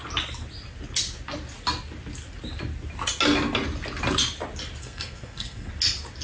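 Wet chewing and mouth sounds of people eating, with a few short clicks and taps of chopsticks against bowls scattered through.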